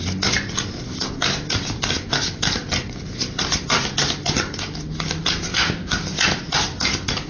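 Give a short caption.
Tarot cards being shuffled by hand.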